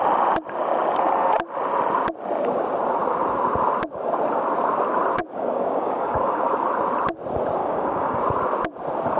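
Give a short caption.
Stream water rushing, heard from underwater: a steady, muffled rush broken by frequent sharp clicks.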